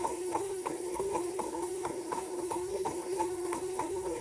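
Electric stand mixer running on its lowest speed, its flat beater turning through stiff dough of flour, oats and cranberries: a steady motor hum with a regular clicking, about four to five clicks a second, from the beater going round the bowl.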